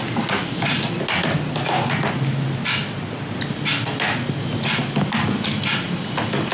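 Indian ringneck parrot making irregular light taps and clicks as it moves about in front of a mirror on a wooden board, with a louder run of clicks about six and a half seconds in.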